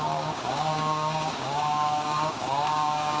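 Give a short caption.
Engine-driven homemade circular sawmill running.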